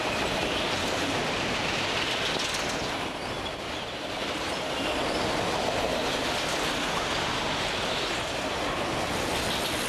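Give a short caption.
Freight train of autorack cars rolling past close by: a steady loud rumble and clatter of steel wheels on the rails, with a thin wheel squeal now and then.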